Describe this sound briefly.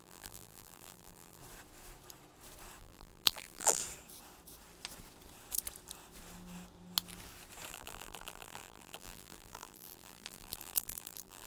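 Scattered light metallic clicks and taps of hand tools and a Yamaha Cygnus X 125 scooter's front disc brake caliper being handled and worked on with a hex wrench.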